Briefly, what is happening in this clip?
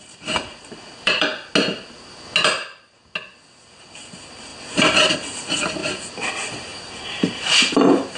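A series of irregular metallic clanks and knocks as a small 15x6 tractor tire is worked by hand onto a steel rim, the tire iron and rubber bead knocking against the rim.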